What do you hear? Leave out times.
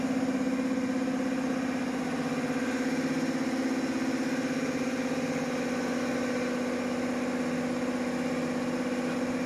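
A loud, steady machine hum with a hiss, switched on abruptly, as compressed air is fed into a plate-and-frame filter press to blow the remaining oil out of the filter cake.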